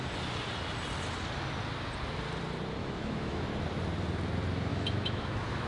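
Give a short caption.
Steady city road traffic: cars and trucks passing on the street below.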